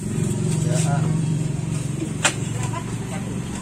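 A vehicle engine running steadily, loudest in the first two seconds and then fading, under indistinct voices, with one sharp click about two and a half seconds in.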